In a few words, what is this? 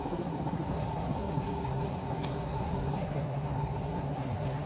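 hydraulic pump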